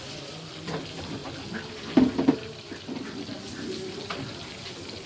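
Oil sizzling steadily in a frying pan on a gas stove, with two sharp knocks about two seconds in.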